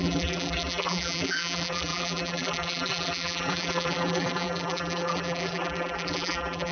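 A railroad engine standing with a steady hiss and scattered metallic clanks and clicks, the sharpest about a second and one and a half seconds in.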